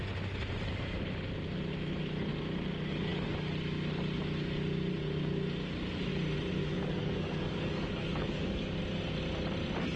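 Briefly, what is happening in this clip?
Vee Two Alchemy motorcycle's Ducati V-twin engine running while the bike is ridden along the road.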